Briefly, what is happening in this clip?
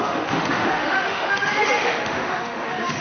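Basketballs bouncing on a hardwood gym floor, many short bounces one after another, with the voices of people in the gym behind them.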